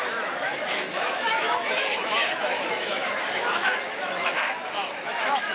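Crowd chatter: many people talking at once in a large, crowded room, a steady babble of overlapping conversation.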